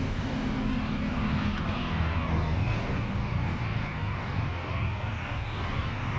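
Steady low engine rumble with a hiss above it.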